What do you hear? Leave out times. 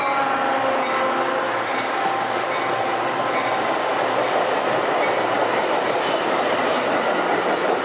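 A Metra passenger train of bilevel Gallery Cars rolling past close by: a steady loud rumble and rattle of wheels on rails.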